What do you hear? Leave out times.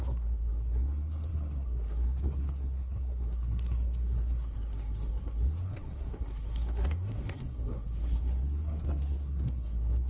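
Vehicle driving over a rough, snowy road, heard from inside the cab: a steady low engine and road drone with constant small rattles and jingling, and a few sharper knocks over bumps.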